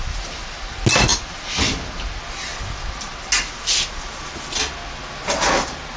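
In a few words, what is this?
handling knocks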